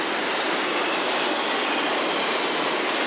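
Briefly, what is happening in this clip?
Piggyback freight train of highway trailers on flatcars rolling past, a steady rumble and rattle of wheels on rail.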